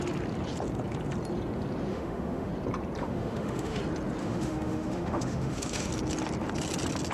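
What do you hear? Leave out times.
Outdoor wind and water noise with a faint steady hum that comes and goes.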